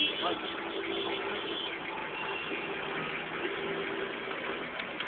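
Engine and road noise heard from inside a moving vehicle's cabin: a steady hum under a noisy haze, with faint voices underneath.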